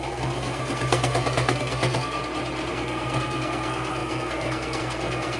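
Electric domestic sewing machine stitching fleece, its motor hum mixed with a rapid clatter of needle strokes. It speeds up as it starts, then runs at a steady speed.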